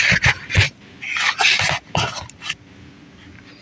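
Handling noises as a slice of bread is laid on top of another in a plastic dish: several short soft knocks and clicks with a couple of brief scraping rustles, dying away about three seconds in.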